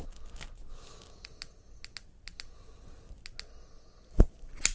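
Handling of a metal LED flashlight: a scattered series of small, sharp clicks, with one louder low thump about four and a half seconds in.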